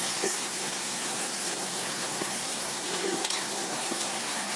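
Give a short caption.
Diced chicken frying in hot oil in a pan on high heat, a steady sizzle.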